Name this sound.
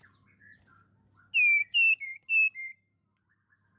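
shama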